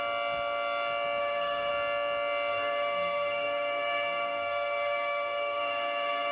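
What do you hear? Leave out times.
Federal Signal 3T22A three-tone outdoor warning siren sounding its full alert signal: a loud chord of several tones held steady, with no rise or fall in pitch.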